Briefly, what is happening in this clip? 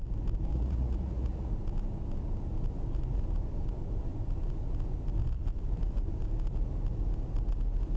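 Steady low rumble of a Mercedes-Benz taxi driving at road speed, heard from inside the cabin.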